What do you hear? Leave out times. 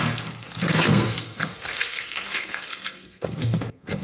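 A taped cardboard shipping box being opened by hand: a long series of separate rips, crinkles and knocks from packing tape and cardboard flaps, with dull thumps as the box is handled.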